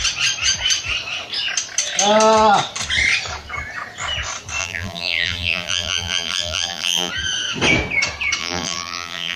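Small birds chirping in quick, repeated short notes throughout, with one short, low pitched call about two seconds in.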